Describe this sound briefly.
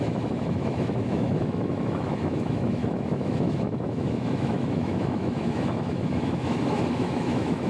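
Push-pull Rajdhani Express passing close at speed: a loud, steady rush of steel wheels on rail with clickety-clack over the joints and a low hum underneath.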